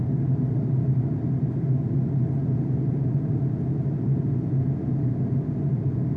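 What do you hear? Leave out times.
Steady jet airliner cabin noise at a window seat in flight: the engines and the air rushing past make a constant low-pitched drone.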